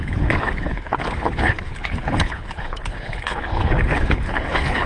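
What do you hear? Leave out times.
Wind buffeting the action camera's microphone over the crunch of tyres on gravel and the rattle of a downhill mountain bike running fast down a gravel track.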